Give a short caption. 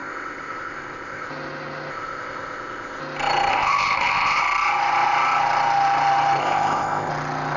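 Milling machine spindle spinning up and running steadily, with a 7/8-inch four-flute high-speed-steel end mill.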